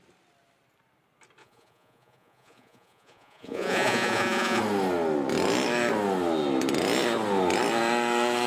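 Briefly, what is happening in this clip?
Go-kart engine running on the track.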